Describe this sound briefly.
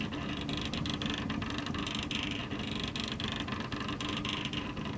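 A K'NEX drawing machine's small motor and plastic gears whirring steadily.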